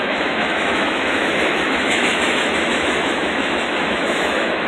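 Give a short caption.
Double-stack intermodal freight cars rolling past close by.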